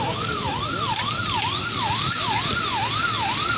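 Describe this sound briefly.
Emergency-vehicle siren sounding a fast yelp.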